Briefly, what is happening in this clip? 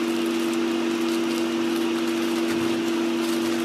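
Laminar flow hood's blower fan running: a steady two-tone hum with the hiss of air through the filter, and faint crinkling of plastic grain bags being handled.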